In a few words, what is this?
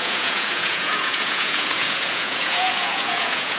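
footsteps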